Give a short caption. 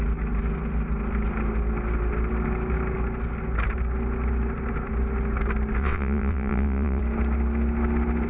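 Onboard sound of a motorcycle at speed on a race track: the engine runs hard, its note climbing in pitch through several long accelerations. A heavy low rumble of wind buffeting on the camera lies under it throughout.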